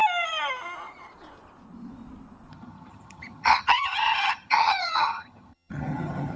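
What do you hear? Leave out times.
Roosters crowing one after another.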